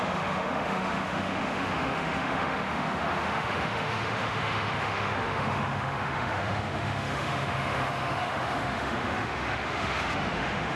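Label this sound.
engine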